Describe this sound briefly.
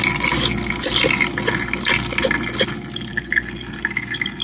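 A wet mixture of gravel, diatomaceous earth and salt is poured from a plastic cup into a filter paper in a funnel.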